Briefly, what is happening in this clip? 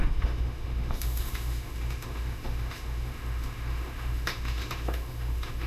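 An egg frying in oil in a Sori Yanagi cast-iron pan, cooked until its edges brown and crisp: scattered sharp pops and crackles of spitting oil over a low, pulsing hum.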